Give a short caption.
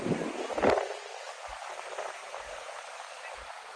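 Surf breaking and washing up a sandy shore, with the distant voices of a crowd of bathers.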